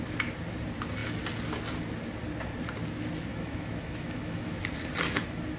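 Masking tape and a clear plastic sheet being peeled off hardened fiberglass resin, crackling and rustling in short irregular crackles, the loudest a little past five seconds in. A steady low hum runs underneath.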